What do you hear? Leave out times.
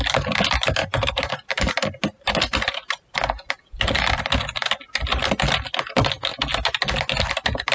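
Typing on a computer keyboard.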